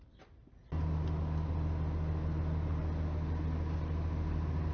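A loud, steady, low mechanical drone starts abruptly about a second in and runs on evenly without change.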